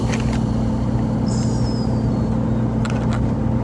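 Freshly poured carbonated soda fizzing in a glass measuring cup held close to the microphone: a steady hiss of bursting bubbles with a few small crackles.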